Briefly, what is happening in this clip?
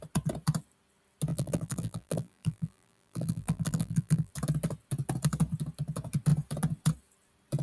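Typing on a computer keyboard: quick runs of key clicks, broken by a few short pauses.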